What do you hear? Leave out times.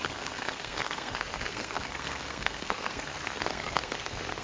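Steady rain falling, an even hiss dotted with many individual drops ticking close by.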